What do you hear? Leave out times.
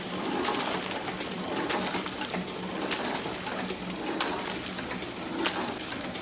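Kitchen work sounds: scattered clicks and knocks of handling and clatter over a steady low hum.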